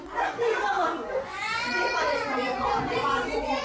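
Indistinct chatter: several people talking, their voices overlapping at times.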